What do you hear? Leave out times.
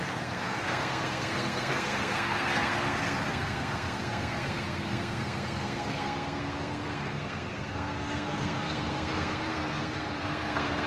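A vehicle engine running steadily, a faint hum that wavers slightly in pitch over a constant rushing noise.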